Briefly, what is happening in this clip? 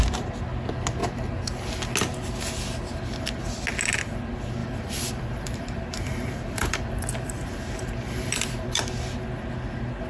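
Scattered small plastic clicks and taps as a small plastic LED converter housing is pried open and its tiny circuit board and wires are handled, over a low steady hum.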